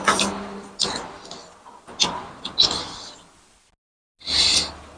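Forks and spoons clicking against dishes during eating: four or five sharp, separate clicks over the first three seconds, then a short soft noise near the end.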